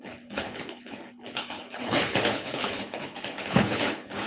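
Shopping packaging rustling and crinkling as groceries are handled and sorted, in irregular bursts.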